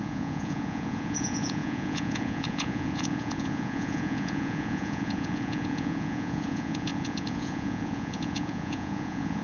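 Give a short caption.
Backyard ground-feeder ambience: a steady low rumble in the background.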